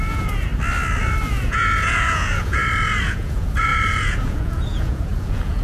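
A crow cawing five times, harsh calls about a second apart that stop about four seconds in, over a steady low rumble.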